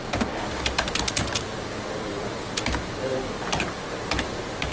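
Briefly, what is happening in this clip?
Continuous two-handed typing on a full-size computer keyboard: a dense, unbroken run of key clicks and keystrokes.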